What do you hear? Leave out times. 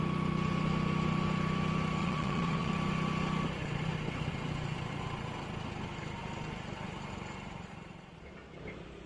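Motorcycle engine running at a steady pitch while riding.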